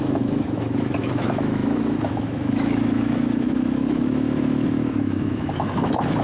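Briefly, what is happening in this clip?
Small off-road vehicle engine running under changing throttle as it is driven over rough ground, with clattering and knocks.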